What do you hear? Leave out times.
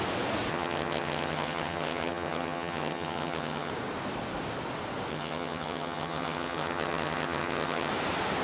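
Gusty wind blowing through leafy treetops ahead of an approaching storm: a steady rush of tossing leaves that swells with gusts several times.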